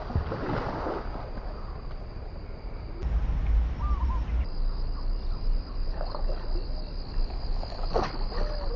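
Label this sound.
wind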